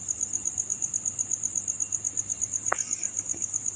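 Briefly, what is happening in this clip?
A steady, high-pitched insect trill that pulses evenly throughout.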